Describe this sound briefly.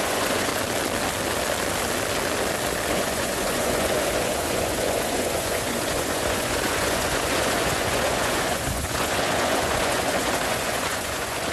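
Heavy rain pouring down steadily onto paving and street, a continuous even hiss of a downpour.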